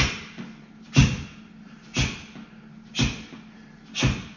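A man's forceful exhalations, each with a thud, about once a second, five times, as he throws strikes in a boxing fitness drill on a rubber gym floor. A faint steady hum sits underneath.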